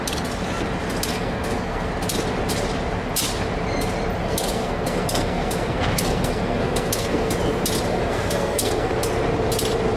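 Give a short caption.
Ride noise inside a moving passenger train coach.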